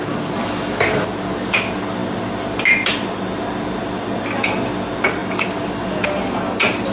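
Scattered light clinks and taps of porcelain crockery and metal utensils, about nine in all, over a steady background hum.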